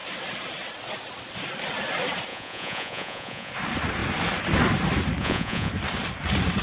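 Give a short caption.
Skis sliding down a spring snow slope: a rushing hiss of the skis on the snow that swells and fades repeatedly, mixed with wind on the microphone.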